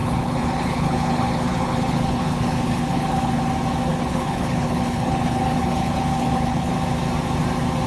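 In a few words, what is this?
crane engine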